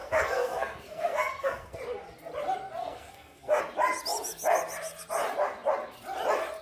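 A dog barking over and over, about two barks a second.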